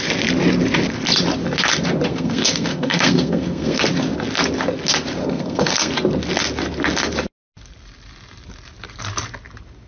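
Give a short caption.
Hands squeezing and kneading a crumbly, snow-like blue slime, giving dense crackling and crunching.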